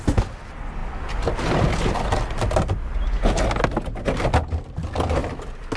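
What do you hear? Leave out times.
Cardboard boxes being handled and tossed: a dense run of scrapes, knocks and thuds of cardboard, over a steady low rumble.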